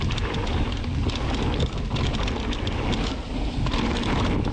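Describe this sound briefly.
Wind buffeting the action camera's microphone while a mountain bike rides fast along a dirt and gravel trail, its tyres rolling over the ground.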